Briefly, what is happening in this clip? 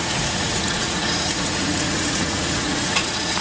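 Liebherr R 950 Demolition long-reach excavator's diesel engine running steadily while its tool works the upper floors.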